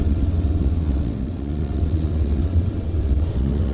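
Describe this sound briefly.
A loud, steady low rumbling drone.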